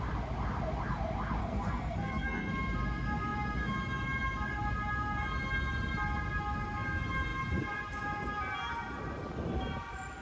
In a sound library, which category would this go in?
Soundscapes > Urban